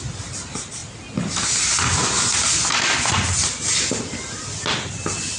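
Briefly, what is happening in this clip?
Textbook pages being turned and handled.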